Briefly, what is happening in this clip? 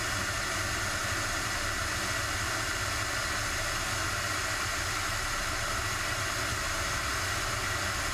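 Radio-controlled Aermacchi MB-339 model jet in flight, heard from inside its cockpit: a steady, even turbine whine with high tones over a constant rush of air and engine noise.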